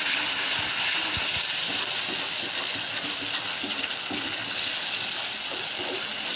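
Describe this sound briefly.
Spice masala paste sizzling and spluttering in hot oil in a pan while it is stirred with a wooden spatula, a steady hiss as the masala is fried down.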